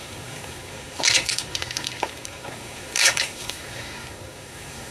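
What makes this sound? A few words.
hole punch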